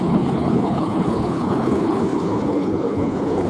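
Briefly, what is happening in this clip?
Tractor diesel engines on the road pulling loaded trailers, led by the Renault 155.54's MWM diesel. The engine grows louder as it comes close and passes.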